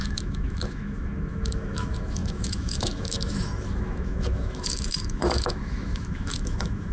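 Scattered small clicks and light taps as a shell pendant on a metal jump ring is handled and threaded onto a cord, with a louder cluster of clicks about four and a half seconds in.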